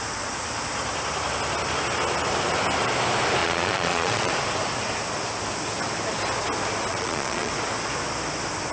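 Jet airliner engines running with a steady roar that swells to a peak about halfway through and then eases off.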